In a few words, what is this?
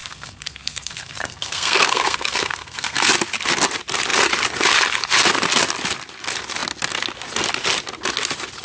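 paper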